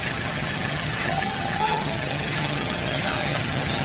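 Steady rumble of a truck engine running, under the voices of people gathered around, with a man's call rising above them about one and a half seconds in.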